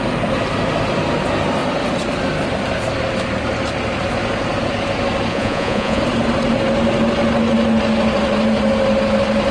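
An engine idling steadily with a constant whine, and a second, lower hum joins about five and a half seconds in.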